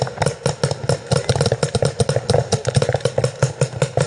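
Paintball markers firing in rapid, sustained strings, about seven shots a second, with no break.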